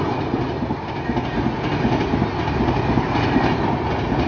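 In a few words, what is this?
train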